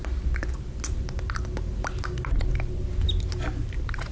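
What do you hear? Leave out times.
Close-miked mouth sounds from silently mouthed, inaudible whispering: a dense run of wet lip and tongue clicks into a furry-windscreen microphone, with a low rumble underneath.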